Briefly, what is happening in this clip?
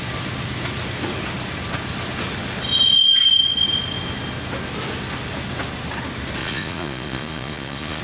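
Potash covered hopper cars of a freight train rolling past, with a steady rumble of wheels on rail that slowly fades.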